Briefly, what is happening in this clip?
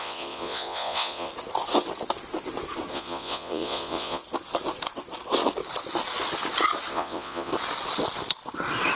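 Close-miked eating sounds: wet chewing of mouthfuls of braised pork, noodles and lettuce, made up of many small irregular mouth clicks and crackles.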